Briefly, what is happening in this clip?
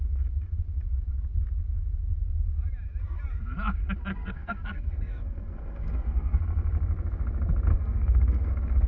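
Luge cart rolling fast down a concrete track: a steady low rumble from the ride, with a thin whine that comes and goes.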